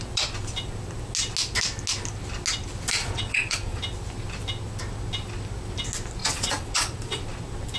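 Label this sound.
parrot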